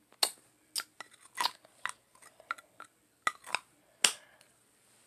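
Plastic clicks and taps from a Juicy Drop candy tube being handled, about a dozen short sharp clicks at uneven spacing.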